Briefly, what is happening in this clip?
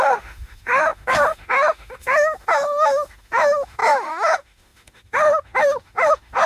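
Mixed-breed dog barking rapidly and excitedly at an armadillo burrow, marking the quarry in the hole.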